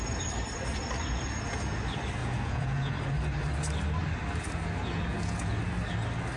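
Outdoor city street ambience: a steady background hum with a low rumble that swells in the middle, and faint scattered clicks.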